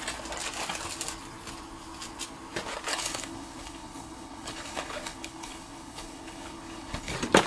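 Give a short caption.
Foil trading-card packs being pulled out of a cardboard hobby box and stacked: faint rustling and light taps.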